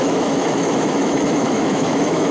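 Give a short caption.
Large six-bladed military helicopter hovering low directly overhead: loud, steady rotor and turbine engine noise with a faint high whine, and no let-up.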